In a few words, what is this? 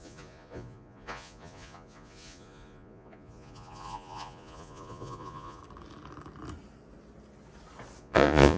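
spoon stirring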